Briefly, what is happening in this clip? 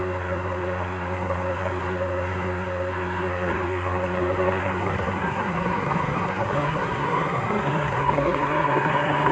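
A toy RC JCB backhoe loader's engine-idling sound plays steadily and grows slowly louder.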